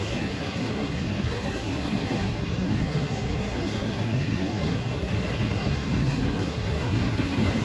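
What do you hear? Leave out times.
Intermodal freight cars of a Florida East Coast Railway train rolling past close by: the steady running noise of steel wheels on the rails with a light clickety-clack.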